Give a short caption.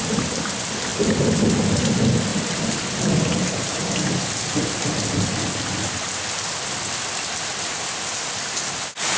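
Hail and heavy rain pelting down, a dense steady hiss of stones and drops hitting leaves and hard surfaces.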